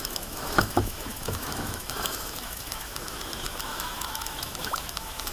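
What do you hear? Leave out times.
Small splashes and water lapping at the boat's side as a hooked pike is led toward a landing net in the water.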